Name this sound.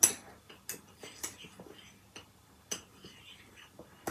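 spoon stirring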